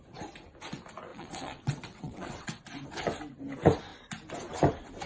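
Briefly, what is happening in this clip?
A dog whimpering in a run of short sounds.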